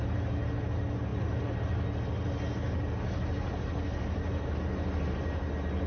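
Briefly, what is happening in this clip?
Steady low drone of a ship's engines and machinery, with several constant hum tones, heard from aboard a vessel.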